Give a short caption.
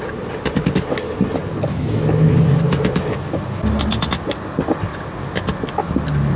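Clusters of sharp metallic taps, a chisel being struck to drive the old lower inner bearing race off a Honda ADV 160 steering stem a little at a time.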